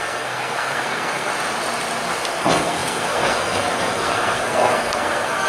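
Diesel engines of a New Holland T7 tractor and a JCB 435S wheel loader running steadily while a tipping trailer unloads maize silage, with one sharp loud knock about two and a half seconds in and another clunk near the end.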